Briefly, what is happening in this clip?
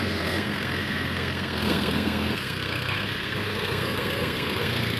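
Diesel engines of the Mahindra Arjun 555 and Swaraj 855 tractors running, revving up and dropping back several times as a tractor moves around.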